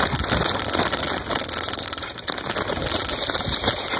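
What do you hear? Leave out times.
Bicycle rattling and bumping over a rough, grassy dirt trail, its tyres brushing through the grass, with a constant patter of small knocks and a few louder knocks along the way.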